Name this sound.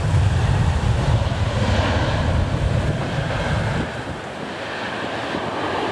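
aircraft engine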